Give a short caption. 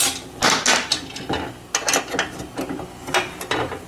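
Screws being driven by hand with an Allen wrench into a metal frame: many light, irregular clicks and taps of the hex key against the screw heads and metal, coming in clusters.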